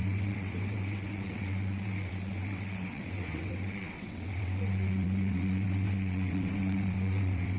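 A steady low machine hum with a fainter, higher hiss above it. It eases off briefly about four seconds in, then comes back a little louder.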